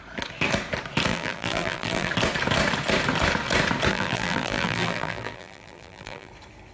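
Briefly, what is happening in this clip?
Pump-style salad spinner pumped to spin wet shredded cabbage dry.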